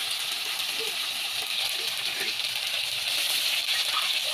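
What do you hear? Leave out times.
Sliced onions frying in hot oil in a metal kadai, a steady sizzle, with a metal spatula scraping and clicking against the pan as they are stirred.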